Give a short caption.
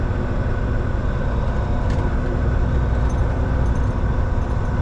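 Volvo semi truck's diesel engine running under way with steady road noise.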